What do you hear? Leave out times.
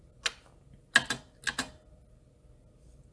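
Clicks of individual keys being pressed on an IBM Model F AT buckling-spring keyboard.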